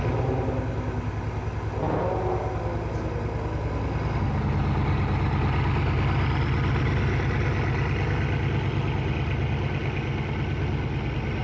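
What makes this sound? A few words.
car engine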